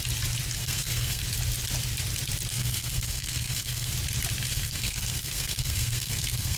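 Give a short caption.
Wood fire crackling steadily, with many small pops and snaps over a low, even rumble.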